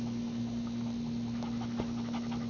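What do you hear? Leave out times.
Mother dog panting after whelping.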